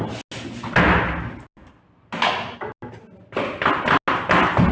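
Several short knocks and rustles from handling on a tabletop, the loudest about a second in, with gaps of silence between them.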